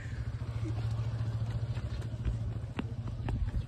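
Steady low rumble of road traffic, with wind buffeting the phone's microphone and a couple of sharp clicks near the end.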